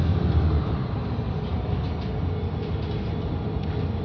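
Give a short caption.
On board a Volvo B7RLE bus under way: the rear-mounted seven-litre six-cylinder diesel drones steadily, swelling and easing several times as the bus accelerates and backs off, with occasional rattles and clicks from the body and fittings.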